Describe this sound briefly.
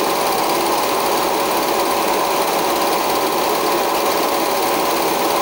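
16mm film projector running steadily, with a constant hum in its sound.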